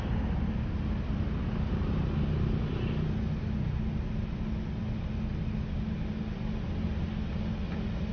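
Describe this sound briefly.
Construction-site machinery running: a steady engine hum over a heavy low rumble.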